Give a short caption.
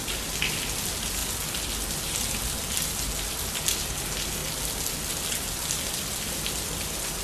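Steady rain falling on a concrete yard: an even wash of noise full of small drop hits, with a few louder single drops here and there.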